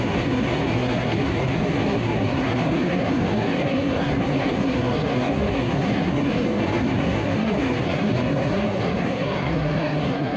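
Passenger train coaches rumbling steadily as they run across a girder bridge, fading near the end as the last vehicles clear the bridge and move away.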